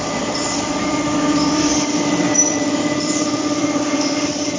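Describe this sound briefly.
Richpeace automatic pillow case sewing machine running: a steady whine of several tones from its drives.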